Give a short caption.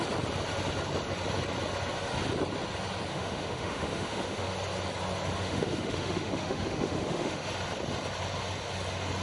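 Kubota DC-70 combine harvester's diesel engine running steadily as it cuts rice: a continuous low drone that fades slowly as the machine moves away.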